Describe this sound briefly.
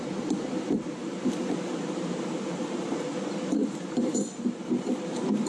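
Steady mechanical hum, with a few sharp metallic clinks as steel plates are handled and set down on a steel welding table.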